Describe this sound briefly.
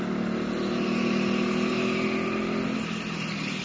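Go-kart engine running on track, its pitch rising and falling as the throttle comes on and off, with a few sharp knocks along the way.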